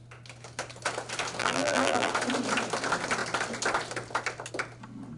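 Audience applauding: many hands clapping, starting about half a second in, swelling, then thinning out near the end.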